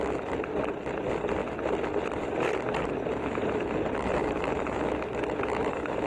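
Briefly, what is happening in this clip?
Riding noise from a camera mounted on a bicycle: a steady rush of tyres on the concrete road and moving air.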